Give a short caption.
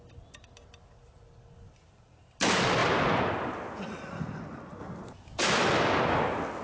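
Serbu RN50 single-shot .50 BMG rifle firing.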